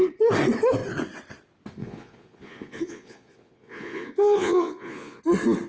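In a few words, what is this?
laughter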